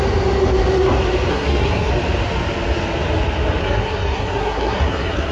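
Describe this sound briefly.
JR East E231 series electric commuter train running on the rails: a steady low rumble under a slowly falling whine.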